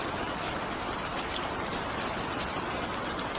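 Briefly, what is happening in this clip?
Steady rain falling: an even hiss with scattered sharp ticks of single drops landing.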